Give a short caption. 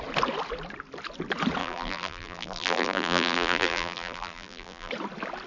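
Kayak paddles dipping and splashing in river water, stroke after stroke.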